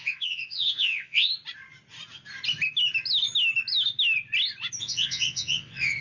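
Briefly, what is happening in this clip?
Greater green leafbird (cucak ijo) and oriental magpie-robin (kacer) singing loudly in a fast, unbroken stream of rising and falling whistles and chirps.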